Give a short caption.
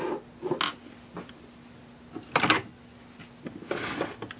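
Plastic latch clips on a clear plastic tool case being worked open: a string of clicks and clacks.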